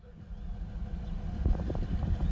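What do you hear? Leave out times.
EMD GR12W diesel-electric locomotive's engine running steadily at low throttle as it creeps forward, a deep even rumble.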